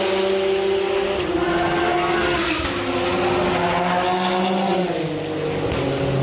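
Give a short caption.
Sports race cars passing one after another, their engines rising and falling in pitch again and again as they accelerate and shift gears.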